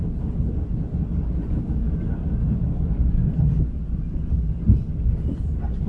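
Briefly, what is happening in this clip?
Interior of a moving LIRR electric commuter train car: a steady low rumble of the running train with irregular knocks from the wheels over rail joints.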